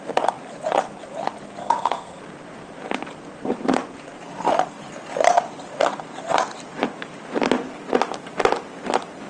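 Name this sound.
clay chewing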